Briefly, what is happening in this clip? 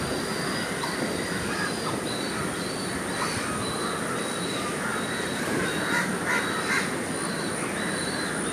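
Crows cawing on and off, with other birds calling, over a steady high-pitched background hiss.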